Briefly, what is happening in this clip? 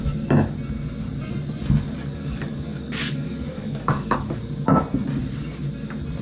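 Wooden rolling pin rolling flatbread dough on a table.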